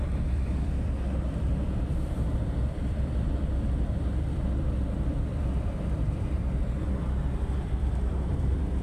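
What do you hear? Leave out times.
Road and engine noise inside a moving car's cabin.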